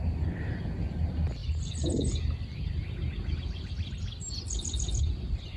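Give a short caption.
Birds chirping and calling outdoors in short, repeated high phrases, over a faint steady low rumble.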